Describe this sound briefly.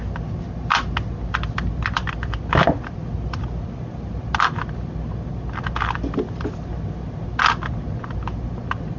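3x3 Rubik's Cube being turned by hand, its plastic layers clicking irregularly with each turn.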